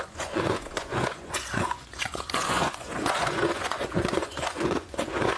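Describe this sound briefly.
Ice being bitten and chewed close to the microphone.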